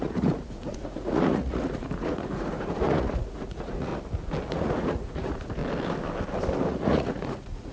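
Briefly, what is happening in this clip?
Heavy rubberised fabric of a deflated inflatable kayak rustling and creasing in uneven swells as it is rolled up tightly, squeezing the air out.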